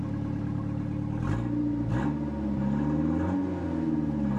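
Mercury Topaz's four-cylinder engine running, heard from inside the cabin, with its catalytic converter cut out. Two short clicks come about one and a half seconds in, and then the engine speed rises and falls several times.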